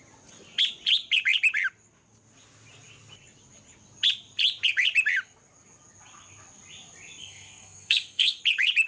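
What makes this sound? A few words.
bulbul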